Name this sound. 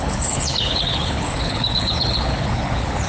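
birds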